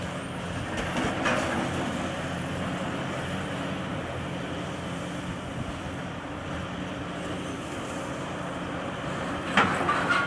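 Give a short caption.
Demolition excavator's diesel engine running steadily, with rubble crashing and clattering from its grab several times.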